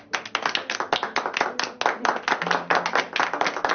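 A small group of people applauding, with many quick, uneven claps.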